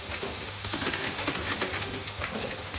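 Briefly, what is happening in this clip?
Automatic hydraulic hinge assembly machine running.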